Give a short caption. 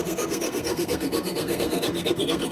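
Hacksaw cutting a piece of aluminium angle held in a bench vise, in quick rasping strokes, with a thin high ringing tone that falls steadily in pitch as the cut goes on.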